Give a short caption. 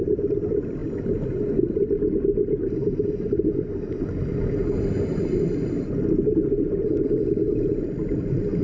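Steady, dense low rumble of underwater ambient noise picked up by a camera in an underwater housing.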